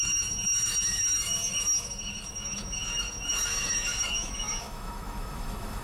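Wheels of a Class 101 diesel multiple unit squealing against the rails: a steady high-pitched screech over the low running rumble, stopping about four and a half seconds in.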